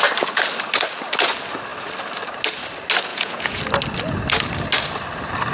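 Olive branches being worked during hand harvesting: irregular sharp clicks and snaps, several in quick succession and then more spread out, with a low rumble starting about three and a half seconds in.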